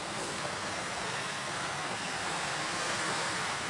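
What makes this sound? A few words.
water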